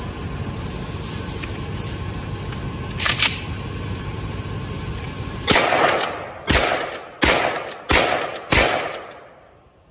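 Mossberg 590 Shockwave 20-gauge pump-action shotgun fired five times in quick succession, under a second apart, each shot ringing out briefly. Two quick clicks come a couple of seconds before the first shot.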